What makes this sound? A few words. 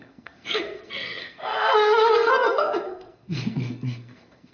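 laughter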